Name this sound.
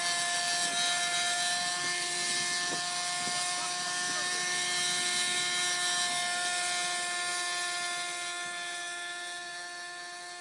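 RC helicopter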